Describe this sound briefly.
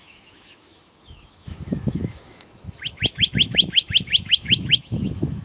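Western rock nuthatch singing.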